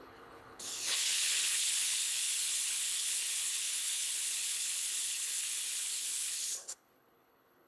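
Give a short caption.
Stainless-steel pressure cooker whistling.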